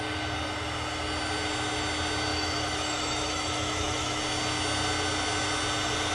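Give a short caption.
Heat gun blowing steadily with a fan whine as it shrinks the tubing of a solder-seal wire joint.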